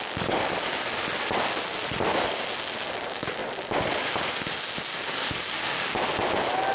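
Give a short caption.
Consumer ground fireworks going off: a rapid, irregular series of pops and bangs.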